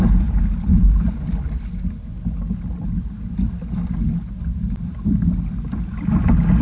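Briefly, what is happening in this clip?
Water rushing and splashing against the hull of a Hobie sailing kayak under way, with a low rumble of wind on the microphone.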